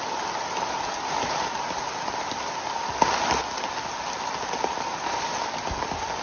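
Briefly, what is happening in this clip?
Heavy rain falling steadily on wet grass and a canvas tent, with a few sharp drops or taps standing out.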